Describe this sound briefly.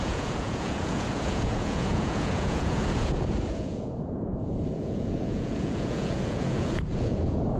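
Whitewater rapids of a steep creek at high water rushing loudly around a kayak, right at the water's surface, with wind noise on the microphone.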